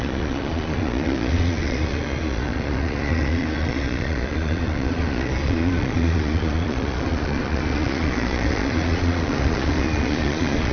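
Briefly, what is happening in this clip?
Freight cars of a Norfolk Southern manifest train rolling steadily past close by: the continuous rumble of steel wheels running on the rails.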